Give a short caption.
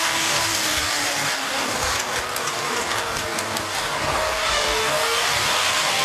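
On-board sound of a U.S. Legend race car's Yamaha four-cylinder motorcycle engine at racing speed, over steady wind rush.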